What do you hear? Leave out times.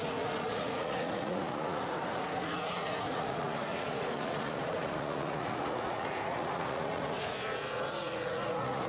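A pack of super late model stock cars racing, many V8 engines running hard at once on a short oval, with cars passing by several times.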